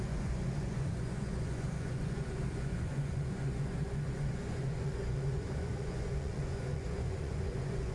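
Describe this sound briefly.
2 MW gas burners firing on large horizontal steel boilers.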